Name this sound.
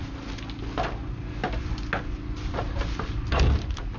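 sandpaper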